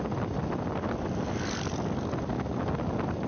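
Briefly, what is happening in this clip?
Wind rushing over the microphone of a moving motorcycle, with its engine running steadily underneath.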